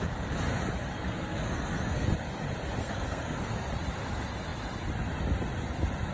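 Ocean surf washing up a sandy beach, a steady rushing noise, with wind rumbling on the microphone.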